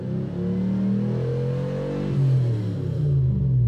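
Toyota 1UZ-FE V8 engine held at about 3000 rpm with no load, its pitch rising slowly, then easing off and falling back toward idle over the last second and a half. On this gentle throttle it revs cleanly: the ECU's throttle-position idle-switch fault only makes it die when the throttle is stomped.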